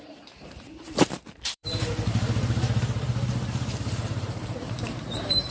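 About one and a half seconds in, a motorcycle's small engine comes in with a steady, pulsing low rumble as it rides past close by, then fades near the end. A few high, thin squeaks sound over it shortly before it fades.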